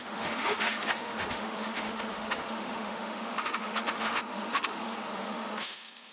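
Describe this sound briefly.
MIG welder arc crackling and hissing as welds are laid on steel square tubing, in several stretches with short breaks between them.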